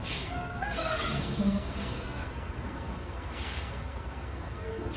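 Semi-truck's diesel engine running with a steady low rumble while the rig backs slowly, broken by four short hisses of air from the air brakes.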